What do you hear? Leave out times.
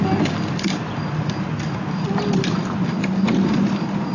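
Plastic wheels of a Little Tikes Cozy Coupe ride-on car rolling over rough concrete.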